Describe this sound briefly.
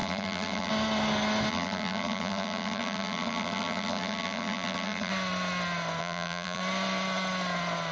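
Small two-stroke nitro glow engine of an HPI radio-controlled car running.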